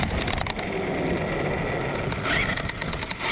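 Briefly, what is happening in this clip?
Traxxas Sledge 6S RC monster truck driving hard, heard from a camera mounted on its body.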